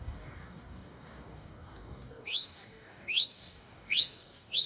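A person's sharp rising whistles, four in a row less than a second apart starting about halfway through, each sweeping quickly upward: a keeper whistling to his pigeon flock in flight.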